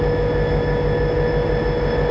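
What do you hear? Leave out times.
Pacific National 81 class diesel-electric locomotive.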